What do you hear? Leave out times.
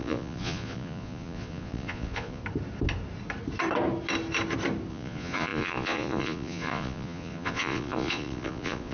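A foot-long steel wrench clinking and rattling as it is worked on the transfer case switch to loosen it. The clicks come in several short bursts, some with a brief metallic ring.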